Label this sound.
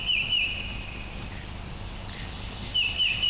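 songbird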